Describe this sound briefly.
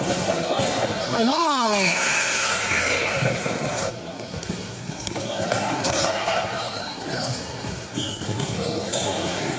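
Basketball game sounds in a reverberant gym: a ball bouncing on a hardwood court while players call out.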